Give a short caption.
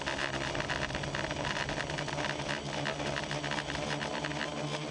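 Multirotor drone's motors and propellers buzzing steadily in flight, heard up close from the camera mounted on the drone. The hum holds one pitch, wavering a little now and then as the motors change speed.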